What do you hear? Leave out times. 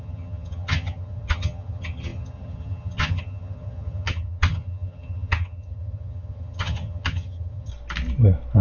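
Computer keyboard clicking.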